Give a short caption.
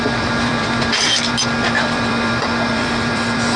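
A steady low hum.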